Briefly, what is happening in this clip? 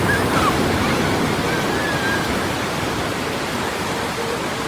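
Ocean surf breaking and washing up the beach.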